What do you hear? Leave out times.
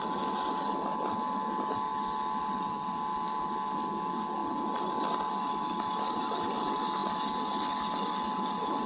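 Rain pattering on an eagle-nest camera and its microphone during a thunderstorm: a dense crackle over a steady electrical whine from the camera's audio.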